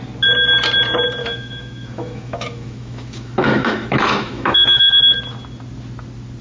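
Metal brake parts clinking and knocking as a screw is started by hand into the caliper mounting bracket. Twice a knock leaves a short, high, bell-like ring, once near the start and again about four and a half seconds in, with a cluster of rattling handling noise just before the second.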